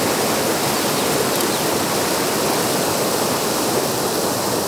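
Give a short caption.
Fast, shallow river rushing over rocks: a steady, loud wash of running water.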